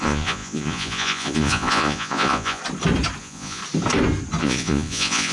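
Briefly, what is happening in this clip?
Irregular metal clanks, knocks and scrapes from tools and parts being worked on under a car's stripped front end, mixed with a few short grunts or mumbled sounds from the men doing it.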